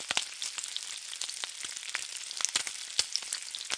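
Food frying in hot oil in a pan: a steady sizzle with frequent sharp pops.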